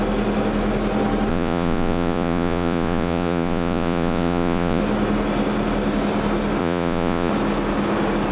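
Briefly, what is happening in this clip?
John Deere 4020 six-cylinder tractor engine running steadily under load, pulling wagons up a road grade, heard from inside the cab.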